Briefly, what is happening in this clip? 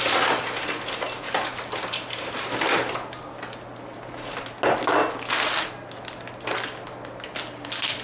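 Hard objects clattering, clinking and scraping as things are handled and moved about while cleaning, in irregular bursts with some rustling.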